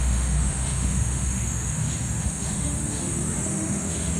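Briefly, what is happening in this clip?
Outdoor city-park ambience: a steady high insect drone.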